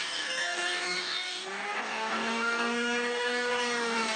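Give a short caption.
Homemade wooden-bodied jointer planer running as a board is pushed over its cutter, with the rasp of the blades cutting wood.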